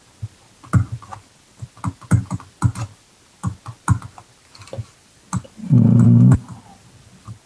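Stylus tapping and scratching on a pen tablet as a word is handwritten, making a string of faint, irregular light clicks. A brief, louder low sound of about half a second comes about six seconds in.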